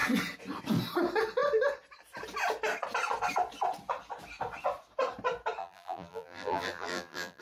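Two young men laughing hard in short, repeated bursts.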